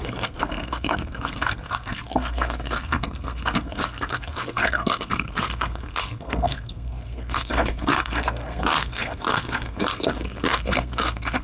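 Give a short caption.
Person chewing spicy bibim-guksu mixed with young-radish kimchi and chive kimchi.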